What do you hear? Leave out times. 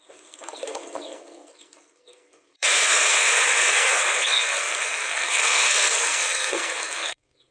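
Chickens clucking, with irregular small sounds.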